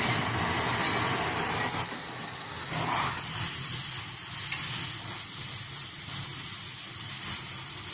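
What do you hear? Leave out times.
Oxy-fuel cutting torch on a circle-cutting guide hissing steadily as its oxygen jet cuts through thick steel plate.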